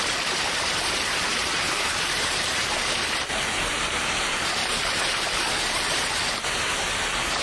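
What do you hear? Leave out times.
Water showering down from a seeping, mossy cliff face, a steady fall of drops that sounds like rain.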